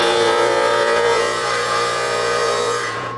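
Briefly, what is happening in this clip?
Small wet tile saw's diamond blade grinding through a granite tile, a dense hissing whine over the motor's hum.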